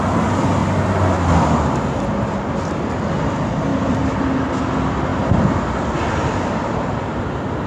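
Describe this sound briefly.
Stovetop pressure cooker heating on a gas burner: a steady hissing noise with a faint low hum.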